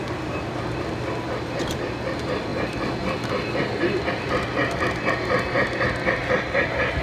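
Model Polar Express steam locomotive No. 1225 running past on its track, with a rhythmic beat of about three a second that grows louder about four seconds in as the engine comes alongside.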